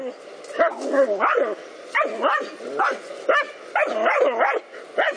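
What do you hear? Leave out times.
Dogs barking and yelping in a rapid run of sharp barks with two short pauses, agitated barking at a snake they are confronting.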